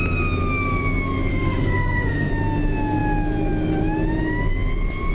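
Fire engine siren wailing, its pitch sliding slowly down for about four seconds and then climbing back up, over the steady drone of the truck's engine.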